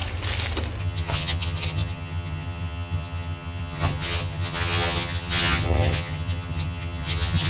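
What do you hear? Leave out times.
Thin plastic produce bags crinkling as bagged vegetables are handled and set down, in several separate rustling bursts.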